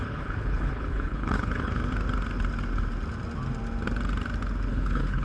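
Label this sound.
motorcycles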